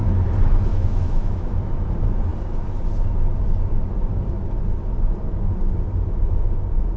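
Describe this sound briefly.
Road and tyre noise inside the cabin of a Tesla Model 3 Performance slowing down from highway speed, a steady low rumble with a hiss of tyres and wind.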